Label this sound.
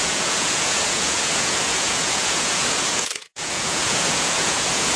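stream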